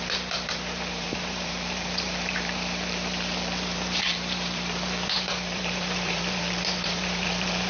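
Eggs being cracked one at a time: short, sharp taps of eggshell on a hard edge, three in quick succession near the start, then single taps and pairs about three and a half, five, and six and a half seconds in. A steady low hum runs underneath.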